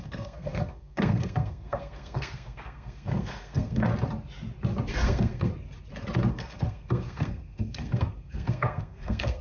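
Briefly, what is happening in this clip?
Kitchen handling sounds.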